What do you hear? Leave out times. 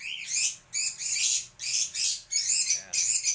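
Caged lovebirds calling in a rapid string of short, shrill chirps and squawks.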